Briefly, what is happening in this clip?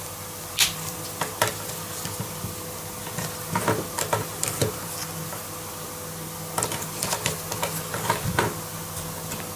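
K'nex plastic pieces clicking and snapping as connectors and rods are pushed onto a wheel hub: scattered quiet clicks.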